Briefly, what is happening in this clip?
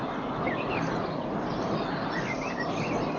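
Outdoor woodland ambience.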